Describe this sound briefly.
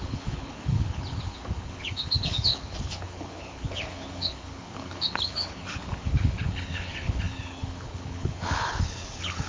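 Small songbirds giving short, high chirps here and there, over a low, gusty rumble of wind on the microphone.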